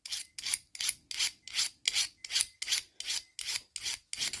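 Thin needle file drawn across the steel teeth of a pricking iron in quick, even strokes, about three a second, sharpening the teeth and taking off burrs.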